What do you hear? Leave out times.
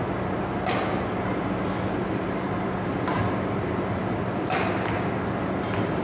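Badminton rackets hitting a shuttlecock back and forth in a rally.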